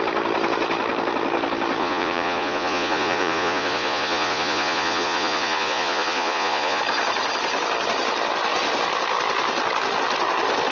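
Helicopter coming in close and low to land on snow: loud, steady rotor and turbine noise with a steady high whine over it.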